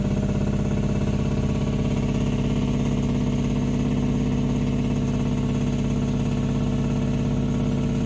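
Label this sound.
truck engine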